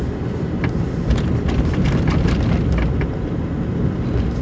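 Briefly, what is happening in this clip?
Car driving along a rough country road.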